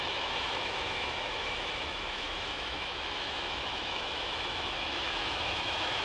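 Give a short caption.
Long freight train of covered and tarped wagons rolling past behind a BB 26000 electric locomotive.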